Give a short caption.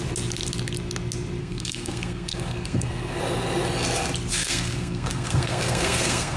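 Thin plastic wrapping crinkling and tearing as it is pulled off a leather belt, with scattered sharp clicks and taps from handling. A low steady hum runs underneath.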